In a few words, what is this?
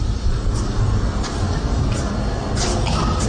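child jumping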